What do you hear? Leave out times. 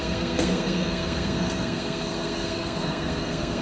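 Light-rail train running, heard from inside the car.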